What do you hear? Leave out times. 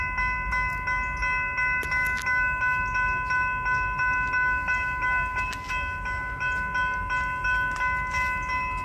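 Railroad crossing bell ringing steadily in even strikes while a SunRail commuter train approaches.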